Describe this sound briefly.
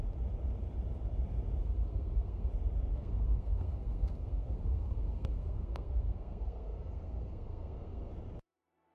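Jeep Wrangler Sahara driving, a steady low engine and road rumble heard from inside the cab, with a few light ticks.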